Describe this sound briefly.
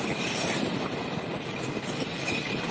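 Wooden roller coaster train running over its wooden track, a continuous rattling rumble of wheels and cars heard from a seat on board.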